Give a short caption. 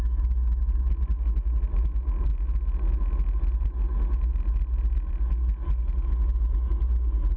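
Wind buffeting the microphone of a camera mounted on a bicycle on a fast downhill run: a loud, steady low rumble. A faint steady tone runs under it.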